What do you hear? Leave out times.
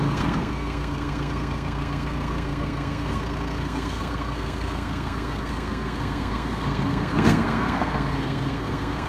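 Backhoe loader's diesel engine running as the machine drives and works.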